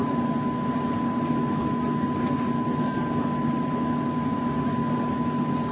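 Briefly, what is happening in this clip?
Steady machine hum with a constant high-pitched tone running under it, unchanging throughout.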